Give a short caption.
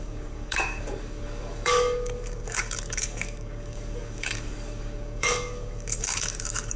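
Eggs cracked one after another on the rim of a glass mixing bowl: three sharp taps, two of them leaving the bowl ringing briefly. Between the taps the shells crackle as they are pulled open.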